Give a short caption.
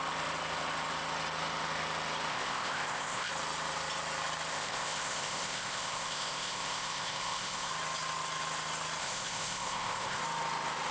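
Walk-behind snowblower's gas engine running steadily under load as it clears snow, a constant drone with no change in pitch or level.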